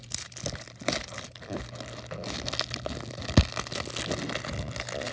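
Paper wrapper of a 1989 Fleer baseball card wax pack crinkling and tearing as it is opened by hand, busier toward the end, with one sharp knock midway.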